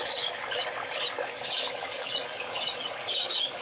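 Water rushing and splashing along the hull of a moving boat, a steady wash with irregular sharper splashes.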